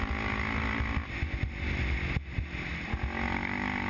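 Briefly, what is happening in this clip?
Honda TRX450R quad's single-cylinder four-stroke engine revving hard at speed. Its pitch climbs repeatedly and drops back with brief dips as the rider shifts and blips the throttle, over steady wind rush on the helmet microphone.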